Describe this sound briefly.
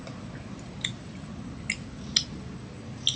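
Close-up eating sounds of roasted snake meat being pulled off a bamboo skewer and chewed.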